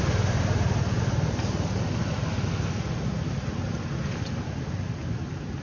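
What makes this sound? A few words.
traffic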